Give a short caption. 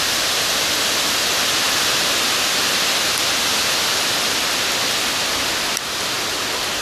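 Steady, even hiss of wind stirring birch leaves and grass.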